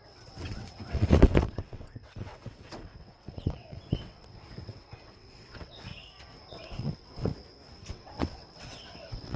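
Irregular knocks and rustling as the camera is handled against a wire-mesh bird cage and its cover, loudest in a burst a second or two in. Several faint short bird chirps come in among them.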